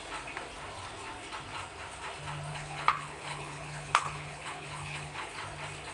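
A utensil scraping and tapping against a cooking pan, with two sharp metallic clinks about a second apart midway through.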